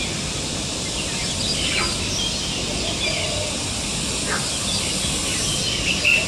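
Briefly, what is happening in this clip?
Outdoor ambience: a steady high hiss with short bird chirps and calls scattered throughout, a couple of them a little louder.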